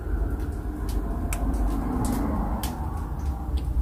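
A few faint, short clicks from the Wurkkos HD20 torch's switch as it is cycled down to its lowest mode, over quiet room tone with a low hum.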